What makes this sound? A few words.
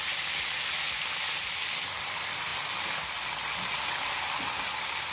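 frying food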